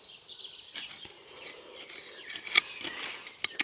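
Small garden hand fork scraping and scooping through loose, crumbly soil. It makes irregular scratchy crunches and a few sharp clicks, the loudest near the end.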